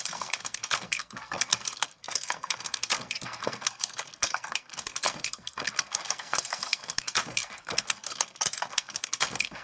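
Dillon 750 progressive reloading press cycling 9mm rounds with its automatic bullet and case feeders running: a continuous metallic rattle and clinking of brass cases and bullets.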